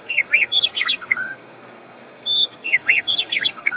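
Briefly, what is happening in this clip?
Birdsong.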